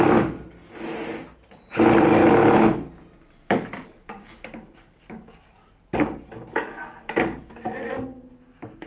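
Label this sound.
cordless drill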